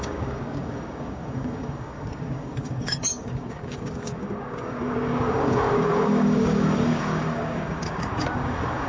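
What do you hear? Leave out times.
Road traffic.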